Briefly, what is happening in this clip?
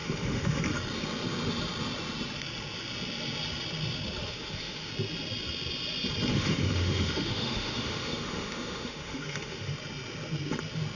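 Underwater sound of a scuba diver's breathing.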